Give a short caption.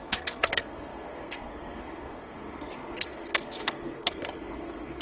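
Irregular light clicks and knocks from a vintage Hornby tinplate clockwork speedboat being handled, over a steady low background hum.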